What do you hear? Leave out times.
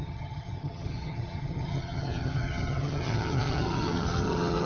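Radio-controlled scale model of a Dewoitine D.26 monoplane flying past.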